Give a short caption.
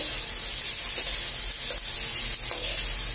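Beef adobo sizzling as it fries in an aluminium wok, with a metal spatula scraping and knocking against the pan as it stirs.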